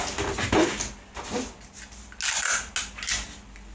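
Gift-wrapping paper rustling and crinkling in a few short bursts as it is handled and folded around a box, the loudest about two and a half seconds in.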